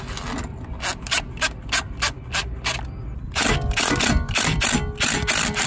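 Hand ratchet wrench clicking in a steady rhythm, about three clicks a second, tightening a fastener on the front wheel hub. About three and a half seconds in, the clicks become louder.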